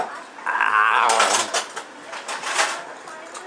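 A man's wordless vocal noise with a wavering pitch, starting about half a second in and lasting about a second, followed by quieter breathy mouth sounds.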